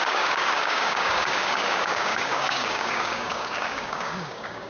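Audience applauding, with individual sharp claps standing out, fading away over the last two seconds or so.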